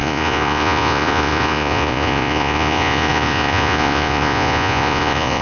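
Vintage Ski-Doo snowmobile's two-stroke engine running at a steady speed, cruising over a snow-covered trail.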